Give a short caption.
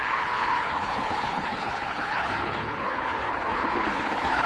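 Camouflaged Mercedes-Benz S-Class Coupe prototype driven hard on a circuit: the engine climbs in pitch and drops sharply several times as it accelerates through the gears, with tyre squeal in the corners.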